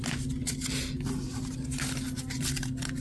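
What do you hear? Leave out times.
Pokémon trading cards being handled and shuffled: faint rustles and soft clicks.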